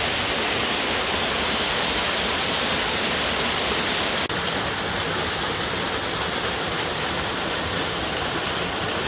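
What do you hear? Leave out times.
Small mountain waterfall and stream rushing over rocks: a steady hiss of falling and running water.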